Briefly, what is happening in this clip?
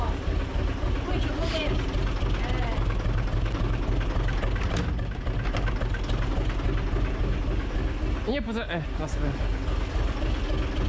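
UTB tractor's diesel engine running steadily, with an even low rumble.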